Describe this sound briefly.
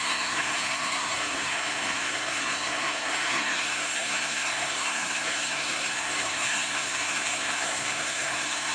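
Band sawmill blade cutting lengthwise through a mahogany log: steady sawing noise of the blade and mill.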